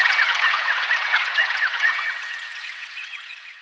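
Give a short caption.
End of an ambient soundtrack cue.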